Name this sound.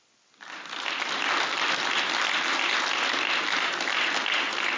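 audience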